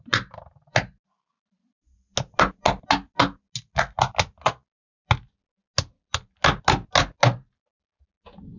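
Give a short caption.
Small neodymium magnetic balls clicking sharply against one another as they snap into place, one click at a time and now and then in quick runs of several, with silence between.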